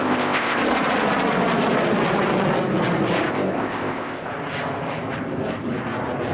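Alenia Aermacchi M-346 jet trainer's twin turbofan engines passing overhead in a display flyby: a loud, crackling jet noise with a whine that falls in pitch as the aircraft goes by, easing off toward the end.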